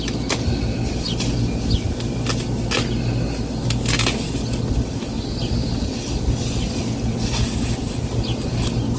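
Plastic bubble-wrap packaging rustling and crinkling as it is pulled off a flat package by hand, with a few sharper crackles, the loudest about two and a half seconds in.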